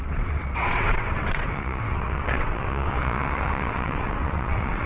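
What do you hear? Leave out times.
Road traffic heard from a moving bicycle, with steady wind rush on the microphone.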